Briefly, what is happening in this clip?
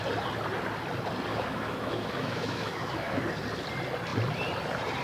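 A yacht's engine running slowly with a steady low hum, and water moving along the hull.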